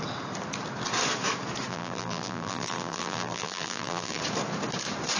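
Scissors cutting through a folded strip of tar paper: irregular snips and crackles of the stiff paper, the sharpest about three and a half seconds in and near the end.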